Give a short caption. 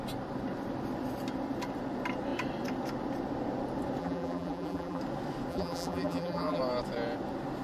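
Steady road and engine noise of a vehicle driving on a gravel road, heard from inside the cabin.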